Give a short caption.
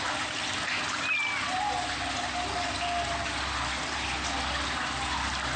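Water trickling and splashing in a plastic tub as hands scoop and rub warm water, mixed with a flea treatment, into a kitten's thick fur.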